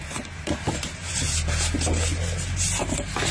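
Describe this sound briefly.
Sheets of card and paper being handled and slid across a paper trimmer's plastic base, with rubbing, rustling and a few light taps.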